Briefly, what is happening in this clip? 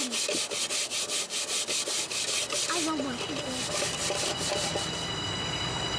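Rapid rubbing strokes of a hand scrubbing a metal cooking pot, in runs with brief pauses.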